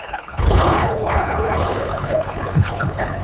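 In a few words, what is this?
engine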